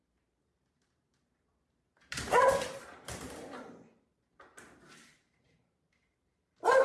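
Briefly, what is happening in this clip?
A dog vocalising in several short bursts.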